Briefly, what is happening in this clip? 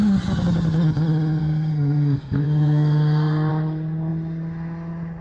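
Rally car engine running at high revs.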